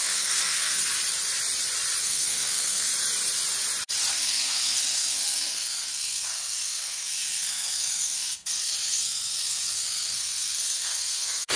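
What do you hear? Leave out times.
Handheld steam-cleaner gun jetting steam in a steady high hiss, broken by a few brief gaps.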